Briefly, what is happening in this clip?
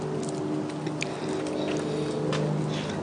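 Fox squirrel gnawing at a nut held in its paws: a few faint, sharp crunching clicks, over a steady low machine hum.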